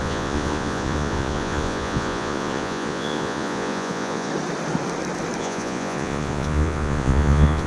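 Steady rush of a fast-flowing river, with wind buffeting the microphone at the start, dropping away about three seconds in and returning near the end.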